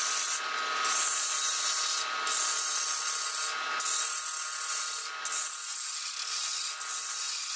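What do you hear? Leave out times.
Wood lathe spinning a bamboo section while a hand-held turning tool cuts away its green skin: a steady hiss and scrape of cutting over the lathe motor's whine. There are several brief breaks as the tool eases off the work.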